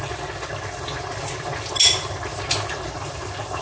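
Steady low kitchen background noise, broken about two seconds in by one sharp clink that rings briefly, with a fainter click shortly after, from things being handled on the counter.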